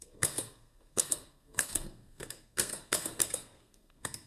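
Momentary (non-latching, doorbell-type) wall push-button switches clicking as they are pressed repeatedly to toggle an impulse relay that switches a lamp. There are about a dozen sharp clicks, several in quick pairs.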